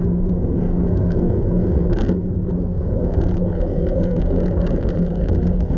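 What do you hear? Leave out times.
Cyclocross bike ridden over rough off-road ground.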